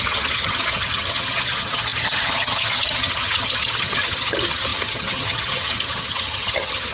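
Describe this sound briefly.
Hot oil sizzling and crackling in a wok as patties of ground pork, tofu, egg and flour deep-fry, with a metal spoon moving them about in the oil.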